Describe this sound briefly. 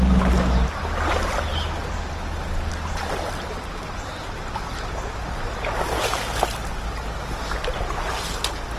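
A low, steady engine drone with a held pitch grows louder over the rush of flowing river water.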